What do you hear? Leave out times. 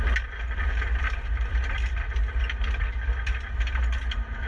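Inside a BMW E30 318i rally car, the four-cylinder engine running hard on a gravel stage, with steady tyre and gravel noise, a heavy low rumble and frequent rattles and knocks from the bare cabin.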